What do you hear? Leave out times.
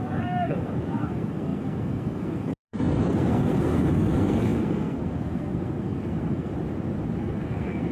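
Water spilling over a concrete dam spillway, a loud steady rush of falling water.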